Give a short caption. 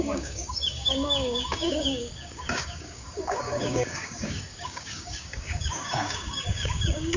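Hoes and shovels scraping and knocking into a pile of soil, compost and coco peat as it is turned and mixed by hand, with occasional sharper knocks. Low voices in the background and short bursts of a rapid high chirping.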